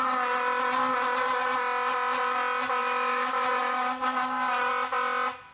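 An air horn sounds one long, steady, loud blast that dies away near the end.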